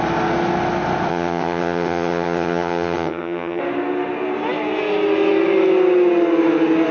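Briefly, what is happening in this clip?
750cc superstock racing motorcycles at full race pace, several engine notes overlapping and gliding up and down in pitch as the bikes accelerate, brake and sweep past.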